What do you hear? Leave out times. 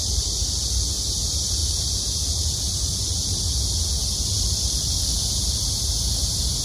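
Steady hiss of heavy rain falling.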